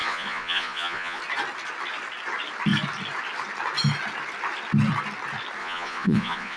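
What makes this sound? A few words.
applause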